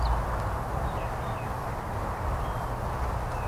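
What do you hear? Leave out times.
Backyard ambience: faint, scattered small-bird chirps over a steady low hum.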